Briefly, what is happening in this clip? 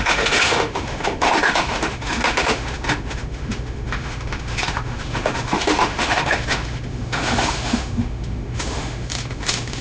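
Hands crinkling and rustling foil-wrapped trading-card packs and handling card boxes, in short irregular bursts.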